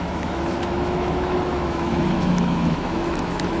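A vehicle engine idling: a steady low hum with a held tone, and a lower tone that fades in and out. A few faint clicks sit on top of it.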